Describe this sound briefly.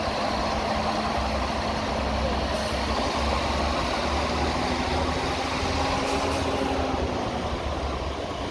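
A heritage diesel train's engine running steadily with a deep rumble.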